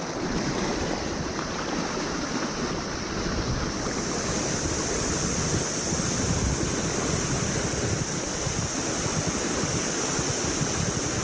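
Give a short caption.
Fast, broken river rapids rushing steadily right by the microphone.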